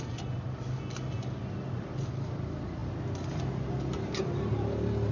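Steady mechanical hum of the machine that drives the central shaft in the iron chikki pan, growing a little louder in the second half. A metal spatula clinks and scrapes against the pan through the sticky peanut-jaggery mix, in a scatter of sharp ticks.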